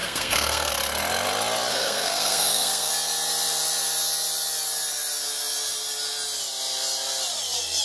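Stihl two-stroke gas cut-off saw revving up over the first two seconds, then its spinning blade grinding through a steel chain-link fence top rail, the engine pitch sagging slightly under the load. Near the end the engine drops away sharply.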